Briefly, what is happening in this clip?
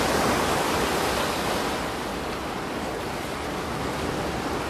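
Soft ocean waves washing onto a beach.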